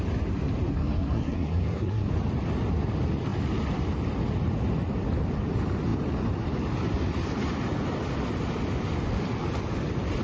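Waves breaking and washing up a sandy shore in a rough sea, with strong wind buffeting the microphone in a steady rumbling roar.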